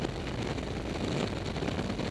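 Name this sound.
wind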